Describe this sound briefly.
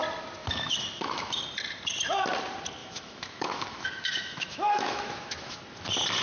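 Tennis rally on an indoor hard court.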